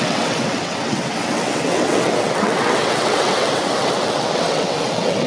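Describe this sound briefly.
Ocean waves breaking at a heavy shorebreak: a continuous rushing wash that swells into several louder surges as successive waves crash and run up the beach.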